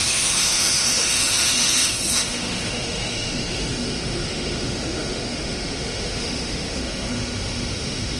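Fiber laser tube cutting machine at work: a loud hiss of cutting and gas jet for about two and a half seconds that stops abruptly, then a steady machine running noise.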